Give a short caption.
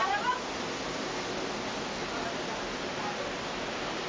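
Steady rush of flowing water, loud and continuous.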